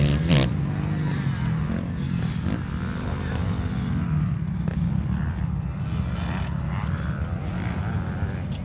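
Dirt bike engines running, with one revving up in pitch near the start and a steady engine drone after it.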